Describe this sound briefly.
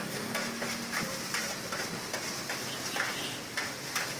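Metal spatula clacking and scraping on a flat griddle as fried noodles are stir-fried and tossed.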